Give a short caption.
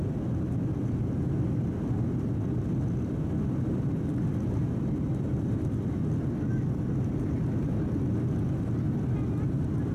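Steady low rumble inside the cabin of a Boeing 737-700 on the ground, its CFM56-7B jet engines running at low power, with no rise in pitch or loudness.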